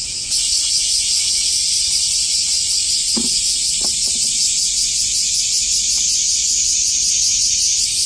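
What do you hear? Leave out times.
Cicadas singing in a steady, high-pitched buzzing chorus.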